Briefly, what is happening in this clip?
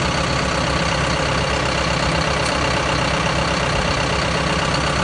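Heavy diesel engine idling steadily, with a few faint ticks.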